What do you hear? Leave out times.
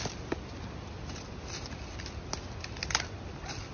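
Dry sticks snapping and cracking as firewood is gathered by hand: a scattering of short, sharp cracks.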